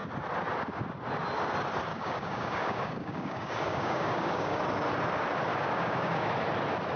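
Steady rush of freeway traffic and a passenger train rolling across an overpass, with wind on the microphone, growing louder about three and a half seconds in.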